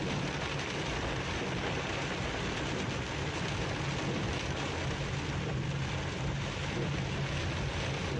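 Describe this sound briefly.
Heavy rain pelting a car's roof and windshield, heard from inside the cabin as a steady, dense hiss, with a steady low hum underneath.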